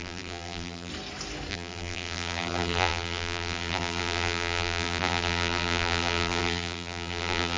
Waschmaschine-Rhytmus
Recording a washing machine in the wash cycle
drain, flow, water